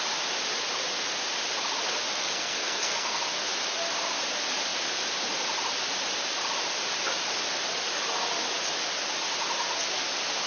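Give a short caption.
Steady rushing of running water.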